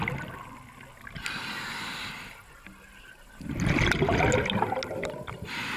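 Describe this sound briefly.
Scuba diver breathing through a regulator underwater.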